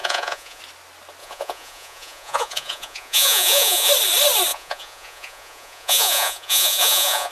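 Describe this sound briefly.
Small drill bit in a hand pin vise cutting into cast pewter: a scratchy, hissing rasp with faint squeaks.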